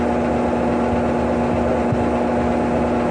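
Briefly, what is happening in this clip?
Maytag Centennial top-load washing machine running steadily with the lid locked, most likely in its spin: an even motor and drum hum at one unchanging pitch, with a few faint knocks scattered through it.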